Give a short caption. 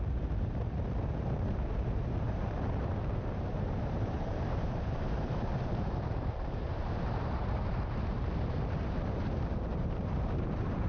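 Freefall wind rushing over a skydiver's camera microphone: a loud, steady rush of noise, heaviest in the low end.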